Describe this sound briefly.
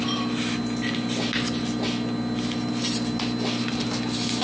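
Origami paper being handled and folded by hand: soft intermittent rustling and creasing.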